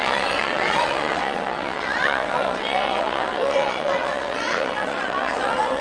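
Many overlapping voices chattering in a large hall, a crowd of students talking over one another.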